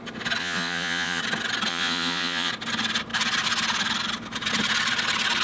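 Flat metal file rasping back and forth against the faces of soft cast-pewter vise jaws, truing them parallel. Several long strokes with short breaks between them.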